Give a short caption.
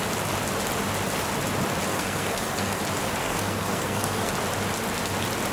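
Steady rain falling: an even hiss with a light patter of drops.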